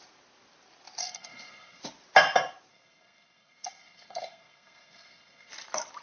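Cleaning solution tipped from one plastic jug into another: a few short spells of liquid pouring and dripping, with light knocks and clinks of the jugs. The loudest knock comes about two seconds in.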